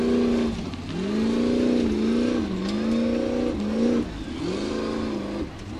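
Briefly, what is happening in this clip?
Formula offroad buggy's engine revved hard over and over as it climbs a steep dirt hill.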